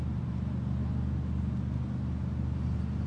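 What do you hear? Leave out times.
A steady low hum over outdoor background noise, with no voices.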